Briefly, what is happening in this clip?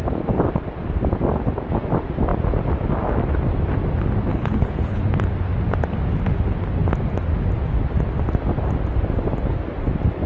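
Strong blizzard wind buffeting the microphone: a steady, deep rumbling rush with no letup.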